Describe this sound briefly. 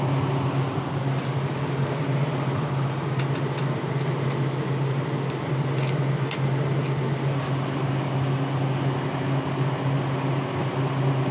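Steady fan-like mechanical hum, with a few faint light clicks of tweezers and small metal parts as a head comb is fitted onto an open hard drive's head stack.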